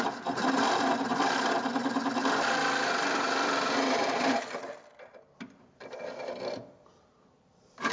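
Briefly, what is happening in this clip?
Cordless Milwaukee power tool cutting a notch in fiberglass body panel with a rasping, grinding noise.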